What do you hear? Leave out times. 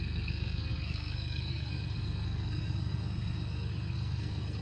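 Lobster boat's engine running steadily at slow speed, a low pulsing rumble, with a rope fouled on its propeller that makes the boat shake.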